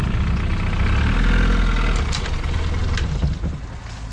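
A boat engine idling, a steady low drone, with two light knocks about two and three seconds in.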